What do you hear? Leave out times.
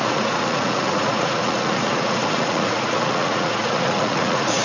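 Nissan 2.5-litre four-cylinder engine (QR25DE) idling steadily.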